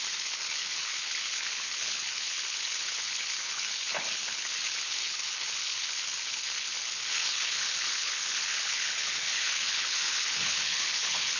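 Kimchi fried rice with sliced bologna sizzling steadily in a frying pan, a high hiss that gets a little louder about two-thirds of the way through.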